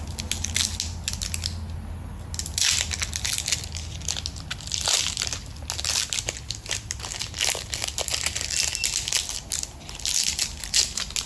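Foil Pokémon TCG booster pack wrapper crinkling in the hands as it is torn open and handled, in irregular crackles. The two loudest come about 3 and 5 seconds in, and a run of them near the end.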